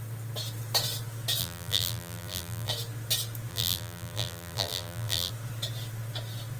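Spatula scraping and tapping against a wok about twice a second as garlic is stirred while it fries in olive oil, over a steady low hum.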